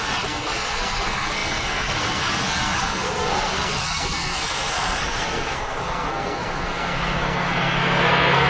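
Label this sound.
jet aircraft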